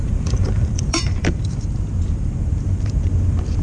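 A single sharp metallic clink about a second in as fishing gear is handled, with a few faint ticks over a low steady rumble.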